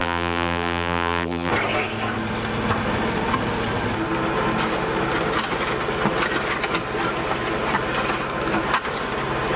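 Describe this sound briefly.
Concrete mixer driven by its freshly rewound electric motor, running steadily under load: a motor hum over the noisy churn of concrete in the mixing basin.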